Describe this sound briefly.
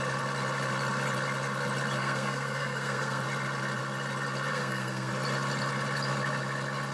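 Ferrari Monza SP1's 6.5-litre V12 idling steadily.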